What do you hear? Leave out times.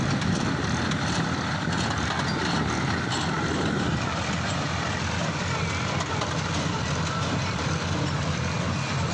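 Massey Ferguson 9500 tractor's diesel engine running steadily under load while driving a PTO small square baler that picks up and bales straw, the engine and the baler's working mechanism blending into one continuous mechanical drone.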